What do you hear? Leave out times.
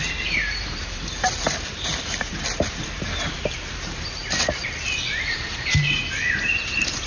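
Outdoor ambience: birds chirping now and then.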